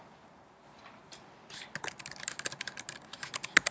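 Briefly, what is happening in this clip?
Rapid typing on a laptop keyboard right beside the microphone.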